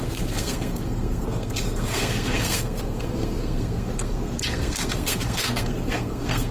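Close-up eating sounds: sauce-covered food squished and gathered by hand, with crunchy bites and sharp clicks scattered through, a cluster of louder ones about four and a half seconds in.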